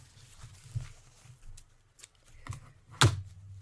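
Handling noise of a burlap fabric sample being turned over and moved on a cutting mat: a few soft knocks and rustles, the loudest a sharp knock a little past three seconds in.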